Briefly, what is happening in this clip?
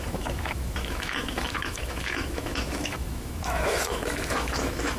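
Close-miked wet chewing and mouth smacking of a person eating soft, saucy food: braised aged kimchi with pork back ribs, a tteokgalbi patty and fried egg. The sound is a steady run of small wet clicks.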